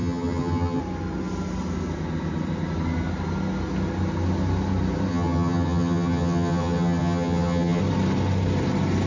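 Diesel engines of a Class 158 diesel multiple unit working under power as the train pulls away and accelerates toward and past the listener, a steady engine note that grows louder throughout.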